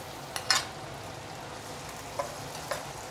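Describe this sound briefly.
Sliced onions frying in oil in a wok, a steady sizzle, with a few short clicks of a metal spoon against the plate and pan.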